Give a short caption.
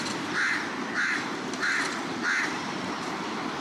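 Crows cawing: short harsh caws in repeated bouts of three to five.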